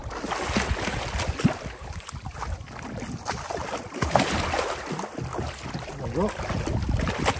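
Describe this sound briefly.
Blue shark thrashing at the surface right beside a small boat's hull, water splashing again and again.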